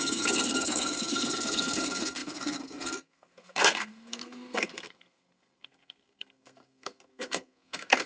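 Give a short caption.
Metal clanking and knocking from a bench vise: its steel handle is swung and slid, a steel bar is clamped and shifted in the jaws, and hand tools are knocked against each other on the workbench.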